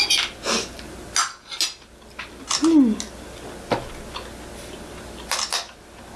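Metal forks and dishes clinking at the table: a handful of separate sharp clicks and clatters of cutlery on plates and takeout containers.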